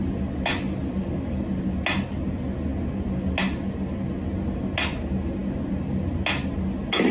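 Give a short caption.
A stainless steel bowl clatters and scrapes on a wooden floor in irregular knocks and bursts.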